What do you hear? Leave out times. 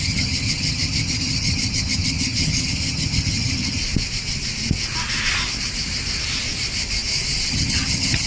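A steady, high-pitched chorus of insects chirring with a fast, even pulse.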